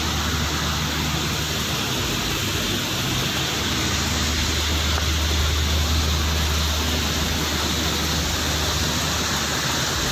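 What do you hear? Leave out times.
Steady rushing noise of chemical-plant equipment with a continuous low hum underneath, unchanging in level.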